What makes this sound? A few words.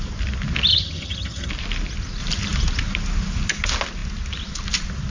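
bird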